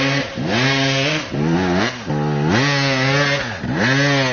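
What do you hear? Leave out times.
Enduro dirt bike engine revving hard in repeated throttle bursts.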